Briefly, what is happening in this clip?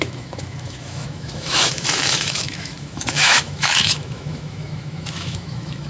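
Hands handling differential parts on cardboard.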